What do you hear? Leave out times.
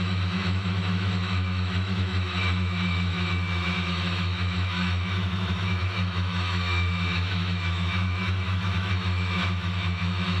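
An engine running steadily at an even pitch, with a faint high steady tone above it.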